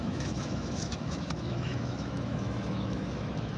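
An engine running steadily with an even low hum, with faint scratching and clicks as the nylon mesh of a collapsible crab trap is handled.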